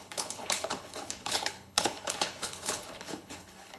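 Plastic measuring cup scooping and scraping granulated sugar near the bottom of a paper sugar bag, the bag rustling and crinkling in a quick, irregular series of scratchy clicks.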